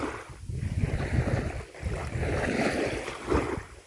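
Wind gusting against the phone's microphone in uneven rushes, over the wash of choppy river water.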